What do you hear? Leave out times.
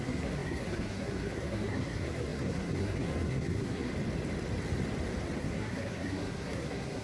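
Heavy rain falling steadily.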